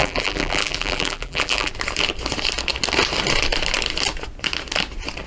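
Clear plastic bag crinkling in the hands as it is worked open to get a plastic tray out, an irregular run of quick crackles.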